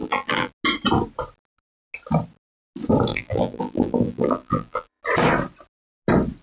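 Cardboard box and packaging being handled on a table: a string of short knocks, taps and rustles, the loudest a little past halfway.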